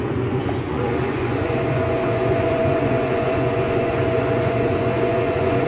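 Motor-driven three-jaw chuck slowly turning a welded auger shank to check the weld buildup for high and low spots: a steady mechanical hum with a low drone, joined about a second in by two steady whining tones.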